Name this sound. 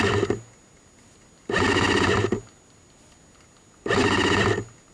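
airsoft gun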